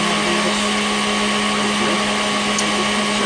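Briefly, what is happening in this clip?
Steady electrical hum of running lab equipment.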